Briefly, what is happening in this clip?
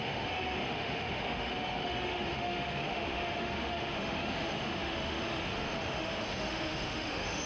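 W7 series Shinkansen train pulling slowly into the platform.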